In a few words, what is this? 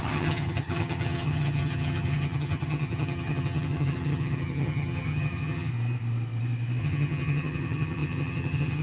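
car engine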